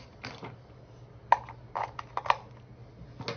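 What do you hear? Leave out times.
Irregular sharp plastic clicks and taps as the battery cover comes off a plastic toy's base and three AAA alkaline batteries are handled and pressed into its spring-contact battery compartment, with a faint steady low hum underneath.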